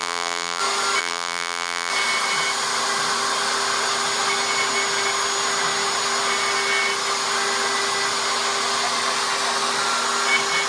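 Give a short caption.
CNC Shark HD 2.0 router spindle running steadily at high speed while its small bit engraves letters into a board, with short higher tones coming and going as the machine moves.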